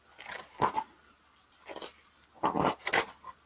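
A paper page of a picture book being handled and turned, heard as a few short, faint rustles and crinkles.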